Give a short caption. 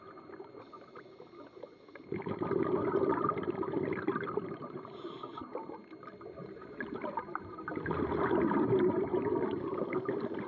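Scuba regulator breathing underwater.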